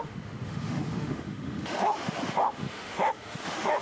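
A dog barking about six times, twice near the start and then four more after a short pause, over small waves lapping at the shore and wind on the microphone.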